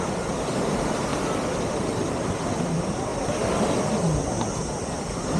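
Busy beach ambience: a steady wash of wind and surf noise with the distant chatter of many beachgoers, single voices rising faintly now and then.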